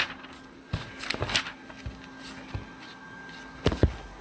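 Pages of a paper notebook being turned by hand: several short paper rustles and flicks.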